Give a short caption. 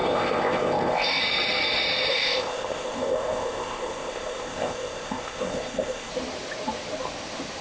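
A scuba diver's regulator.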